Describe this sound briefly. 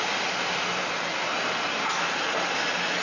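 Train Jaune's vintage Z 100 electric railcars rolling slowly into the station on the neighbouring track: a steady rumble and rattle of wheels and running gear that swells as the cars come alongside.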